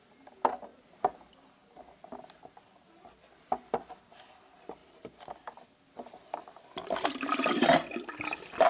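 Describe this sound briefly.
Liquid sloshing in a plastic tub, with the circuit board clicking and scraping against the tub's bottom as it is pushed around and the tub is rocked, in a few louder bouts of swishing.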